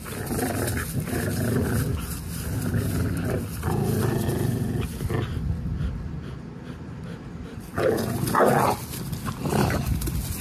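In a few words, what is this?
dog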